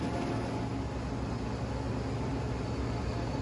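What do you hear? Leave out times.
Heavy diesel machinery of an asphalt milling operation running steadily, a loud continuous engine drone with a low hum.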